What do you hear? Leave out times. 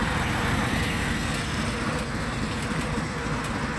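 Steady low rumble of idling V-twin touring motorcycles (Harley-Davidson Road Glides) mixed with road noise.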